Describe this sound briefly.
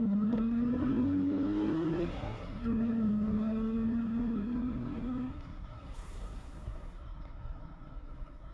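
VR6 engine of a VW Golf Cabrio accelerating hard through the gears.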